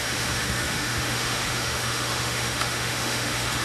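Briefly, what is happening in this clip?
Water pouring into a live bait tank over a steady low pump hum.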